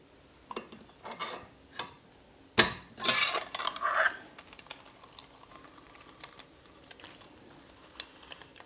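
Stainless-steel potato ricer clicking and knocking as boiled potatoes are loaded and pressed through it into a glass bowl. A few light clicks, one sharp knock about two and a half seconds in, then about a second of clatter, then only faint occasional ticks.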